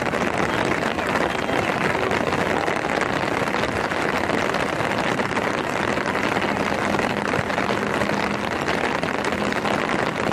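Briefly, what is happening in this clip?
Steady rain falling, an even pattering hiss that keeps the same level throughout.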